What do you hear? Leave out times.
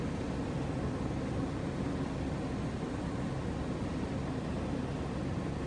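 Helicopter in flight heard from inside the cabin: a loud, steady drone of rotor and engine. Its character shifts abruptly a few times.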